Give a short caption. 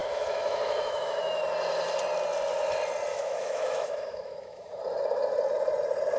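Radio-controlled scale model Volvo wheel loader giving off a steady motor whine as it drives and raises a bucket of stones.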